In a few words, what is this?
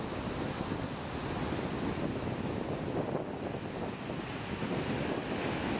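ocean waves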